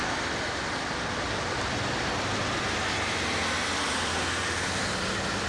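Magirus-Deutz Uranus fire brigade crane truck driving past, its diesel engine a low steady drone that strengthens near the end, under a loud even rush of noise.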